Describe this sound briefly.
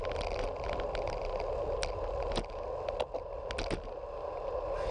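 Riding noise from a bicycle-mounted action camera: wind buffeting the microphone and tyres rolling on tarmac.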